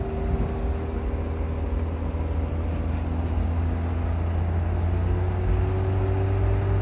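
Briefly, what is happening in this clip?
A 1993 Toyota Land Cruiser's engine and exhaust, fitted with cheap aftermarket catalytic converters, heard from inside the cab while driving. A deep steady drone whose engine note climbs and drops back several times as it pulls away and accelerates.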